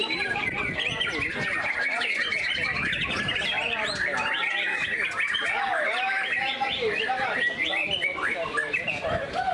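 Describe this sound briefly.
White-rumped shama (murai batu), a ten-month-old male, singing a fast, varied stream of whistles, trills and chirps without a break, with other birdsong overlapping it.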